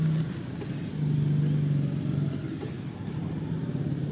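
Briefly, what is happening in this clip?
A vehicle engine running, a low hum that swells and eases in level.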